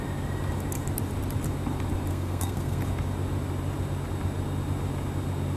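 Steady low electrical hum in the recording, with a few light clicks from a computer being operated: a cluster about a second in, one about two and a half seconds in and one near the end.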